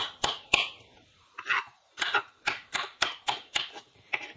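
Chef's knife chopping bell peppers on a wooden cutting board: quick, even knocks of the blade on the board, about four a second, with a short pause about a second in.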